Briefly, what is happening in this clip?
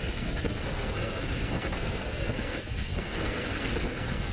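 Mountain bike descending a bike-park trail: steady loud rush of wind over the microphone, with the bike rattling and chattering over rough ground.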